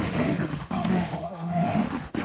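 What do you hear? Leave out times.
A lion and a tiger roaring continuously as they fight.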